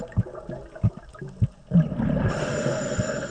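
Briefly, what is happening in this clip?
Water gurgling and bubbling.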